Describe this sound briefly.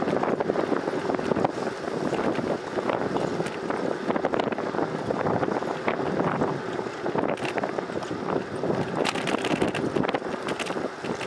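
Wind buffeting the microphone of a camera riding on a moving bicycle: a steady rushing noise, with frequent small knocks and rattles.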